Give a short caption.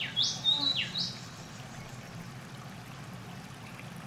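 Steady background hiss of a calm river.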